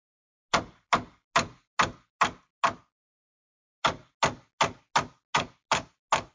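Hammer tapping a wooden block held against the steel body of a 1977 VW Type 2 bus, two runs of steady sharp knocks, about two or three a second, with a brief pause between, to drive a stuck sliding door loose.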